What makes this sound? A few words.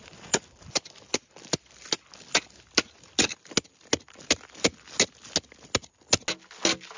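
hoe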